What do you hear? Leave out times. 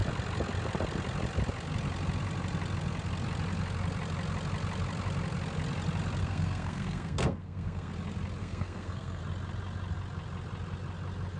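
Ford 7.3-litre Power Stroke turbo-diesel V8 idling steadily.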